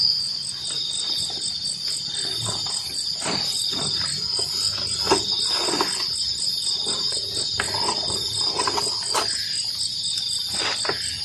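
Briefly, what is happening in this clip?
Night insects, crickets among them, chirring steadily in high tones with a fast pulsing trill above. Scattered rustles, clicks and knocks as a backpack and a cooking pot are handled.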